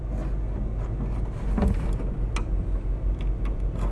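Scattered small clicks and taps of fingers handling a plastic wire connector and plugging it into a 3D printer's side-panel circuit board, over a steady low hum.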